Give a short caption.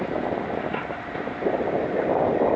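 Wind buffeting the microphone.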